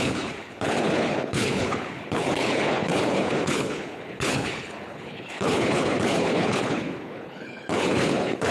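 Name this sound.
fireworks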